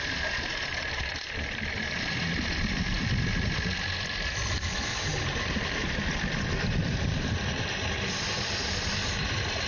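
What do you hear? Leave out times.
Underwater recording of a steady engine drone.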